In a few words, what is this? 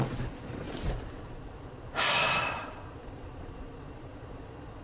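sigh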